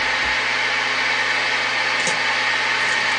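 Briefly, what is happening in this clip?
CB radio receiver on an open channel between transmissions, giving a steady static hiss with a low hum under it.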